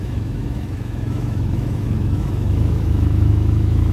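Motorcycle engine running steadily at low revs while riding over a rough dirt track, getting a little louder a couple of seconds in.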